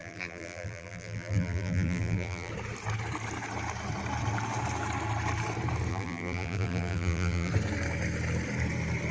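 Water gushing from a hose into a swimming pool: a steady splashing rush that comes up about three seconds in and holds.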